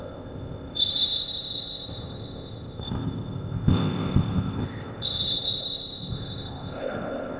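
Two long blasts of a referee's whistle, the first starting about half a second in and the second about five seconds in, each holding one steady high pitch. Between them, about three and a half seconds in, comes a short burst of noise, with ball and court sounds in the hall around them.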